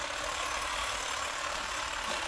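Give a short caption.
Electric long-reach pole hedge trimmer running steadily as it cuts through a hedge.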